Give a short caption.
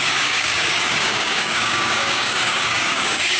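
A bridge saw's large diamond blade cutting through a granite slab, a loud, steady hiss.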